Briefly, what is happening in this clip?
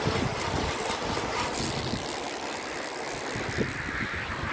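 Bicycle ridden with a Rohloff internal gear hub being pedalled, its gear whir lying under steady wind buffeting on the microphone.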